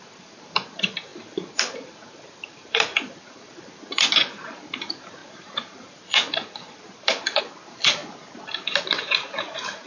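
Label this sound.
loom hook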